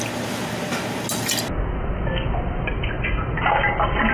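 Vodka being poured from a bottle into a steel jigger, then tipped from the jigger into a stainless steel cocktail shaker tin: a trickle and splash of liquid with a few light metal clinks, the pouring louder near the end.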